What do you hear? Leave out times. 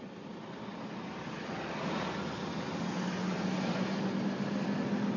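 Cargo truck's engine heard from inside the cab.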